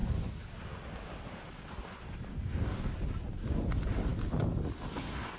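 Skis hissing through deep powder snow in surges as the skier turns, under heavy wind rumble on the GoPro's microphone from the speed of the descent.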